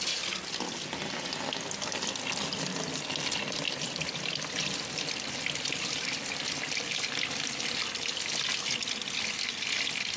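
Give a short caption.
Handheld shower sprayer running, its water spraying onto hair and into a shampoo basin during a hair rinse.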